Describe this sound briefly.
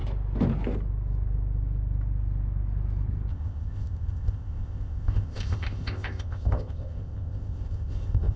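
Pickup truck engine idling steadily, with scattered knocks and clatters of scrap metal being handled in the truck bed. The clatter comes in clusters.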